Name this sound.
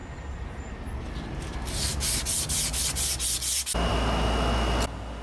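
sanding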